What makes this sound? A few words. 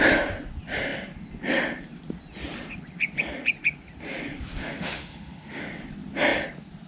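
breathing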